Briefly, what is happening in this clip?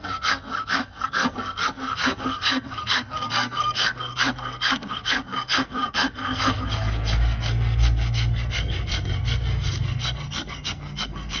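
Steel hand files, flat and round, shaping a Siamese rosewood axe handle.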